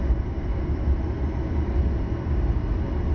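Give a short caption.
Cabin noise of a Boeing 737-800 taxiing: a steady low rumble from its CFM56 engines at taxi power and the airframe rolling over the taxiway, with faint steady whine tones on top.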